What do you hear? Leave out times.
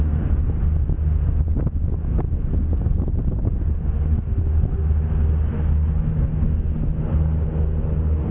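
US Navy LCAC hovercraft running on its air cushion: its gas turbines and big propellers make a loud, steady, deep droning hum.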